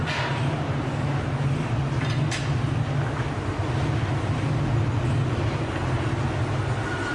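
Steady low hum and rumble of running workshop machinery, with a couple of brief sharp metallic knocks near the start.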